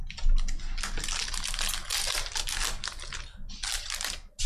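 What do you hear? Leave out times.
Hands ripping open a foil 2020-21 Donruss Optic Basketball hobby pack and handling the cards: a fast run of crinkles, crackles and rustles.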